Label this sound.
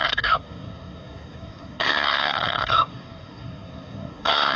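kingfisher nestling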